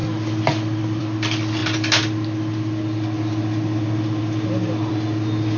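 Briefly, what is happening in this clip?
Paper towels rustling and light knocks and clicks as a raw whole chicken is patted dry by hand over a plastic colander, over a steady low hum.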